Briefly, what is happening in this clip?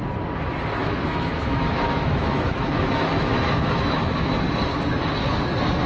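Engine noise from an Airbus A319-132 on final approach as it passes low overhead: its IAE V2500 turbofans run steadily at approach power with a thin high whine over the noise, growing louder through the pass.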